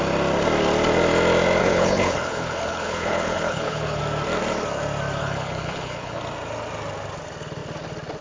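KTM Duke single-cylinder motorcycle engine running as the bike rides across grass and slows, its sound easing down. Near the end it settles to an idle with even pulses.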